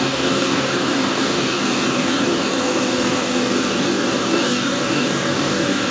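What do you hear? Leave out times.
Chevrolet 3.5-litre 3500 V6 engine idling steadily with the hood open.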